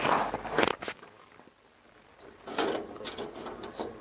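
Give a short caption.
Hand riveter being worked on a metal wheelbarrow tub: a run of metallic clicks and scrapes from the tool's handles and jaws.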